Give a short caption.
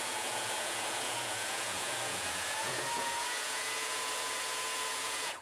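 Power saw on a pole-scarfing rig cutting through a timber pole.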